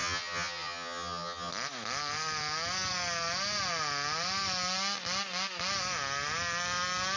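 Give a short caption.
Two-stroke chainsaw cutting into the trunk of a large tamarind tree: the engine runs at high speed, its pitch wavering as the chain bites and bogs in the wood.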